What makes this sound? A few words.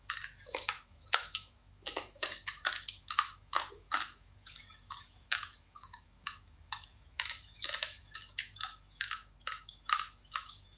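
water pouring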